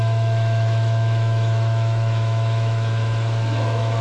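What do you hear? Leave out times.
A steady low-pitched hum with several fainter steady higher tones above it, unchanging throughout, with a few faint brief handling sounds.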